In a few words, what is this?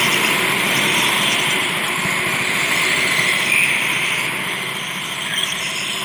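go-kart engine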